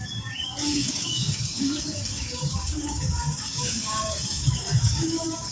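Sliced onions sizzling in hot oil in a karahi: a steady frying hiss that gets louder about a second in.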